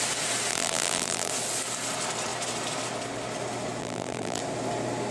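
Beer poured from a bottle into a hot pan of seared chicken, hissing and sizzling loudly as it hits the hot metal. The hiss slowly dies down over the last few seconds as the liquid heats.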